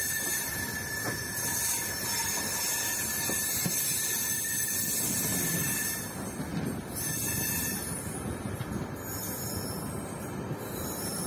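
Passenger train heard from on board as it runs into a station: a steady rumble and clatter of wheels on rail, with a thin high steady squeal that stops about five and a half seconds in.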